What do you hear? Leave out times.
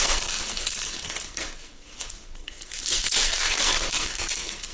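Shiny foil trading-card pack wrappers crinkling and tearing as the packs are opened, in repeated, irregular bursts.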